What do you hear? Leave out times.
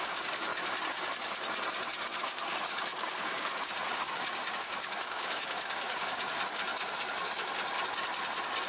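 Yanmar YT333 tractor's diesel engine running under load while its rear rotary bed-shaper churns the soil, a steady, loud mechanical running with rattling from the tines, tracks and implement.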